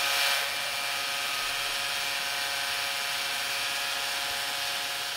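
Milling machine spindle running steadily with a whine of several even tones while an end mill cuts a brass workpiece. A light hiss from the cut is a little stronger in the first half second.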